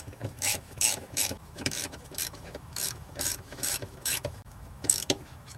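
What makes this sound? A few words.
ratchet wrench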